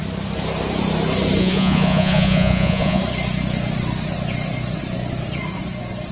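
A motor vehicle passing by: its engine and road noise grow louder, peak about two seconds in, then fade to a steady low hum.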